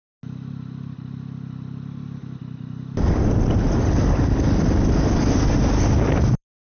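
Motorcycle engine idling with a steady low hum. About three seconds in, it cuts to much louder riding noise, wind rushing over the helmet microphone along with the engine, which stops abruptly near the end.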